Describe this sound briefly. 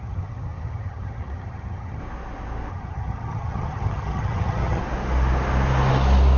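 Two cars passing one after the other on a quiet street, their tyre and engine noise swelling and fading.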